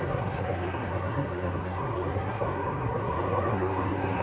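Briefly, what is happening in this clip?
Remote-controlled toy JCB backhoe loader running with a steady engine-like drone that grows gradually louder.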